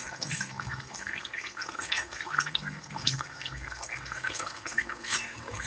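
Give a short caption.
Chicken gravy bubbling and popping as it boils in an open pressure cooker.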